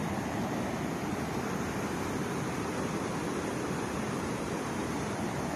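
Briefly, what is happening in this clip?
Whitewater rushing over rock ledges in a small waterfall cascade, a steady, unbroken rush of falling water.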